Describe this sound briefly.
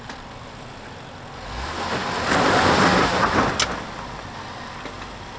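Range Rover L405 climbing a rocky trail.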